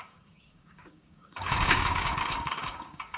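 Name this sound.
generator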